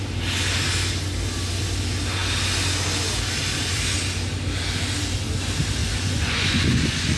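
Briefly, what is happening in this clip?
Steam locomotive No. 8630 (8620 class) hissing and puffing steam as it moves off with a rake of 12-series passenger coaches, over a steady low engine drone.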